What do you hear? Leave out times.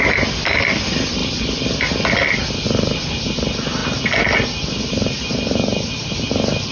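Kitten purring while its head is scratched, in a faint, steady pulse with each breath.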